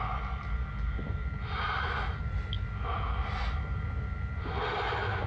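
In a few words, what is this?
breathing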